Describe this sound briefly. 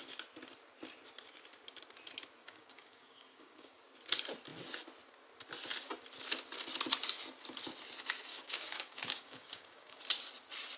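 Sheets of paper rustling and crinkling as they are folded and creased by hand into a paper plane: a run of short, sharp scrapes and crackles.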